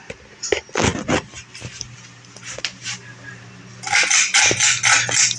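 A 52-inch Heritage Lancaster ceiling fan running. A few sharp clicks come first, then a steady low motor hum from about a second in. Later a louder burst of irregular clicks and rattles comes.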